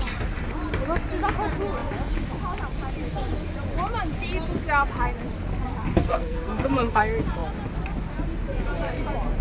內湖區湖濱里, Taipei City - Walk in the park
Walk in the park, Walking along the lakeTraffic Sound